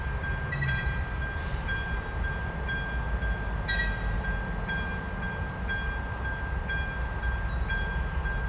Level crossing bells and train, Údolní, Praha, Czechia - Level crossing bell and 2 trains
Trains stop at Braník Station 4 times per hour - not so often. But on every occasion they are accompanied by the level crossing bell ringing when the barriers descend to stop the traffic. They stop ringing immediately after the train has passed. Traffic starts again.
Praha, Česko, April 2022